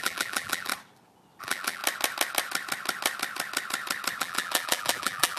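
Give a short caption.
Airsoft rifle firing fully automatic, in about six bursts of rapid, evenly spaced shots separated by short pauses.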